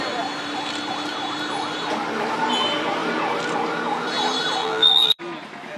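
Siren warbling up and down quickly and steadily, a couple of sweeps a second. Near the end there is a short, loud, shrill tone.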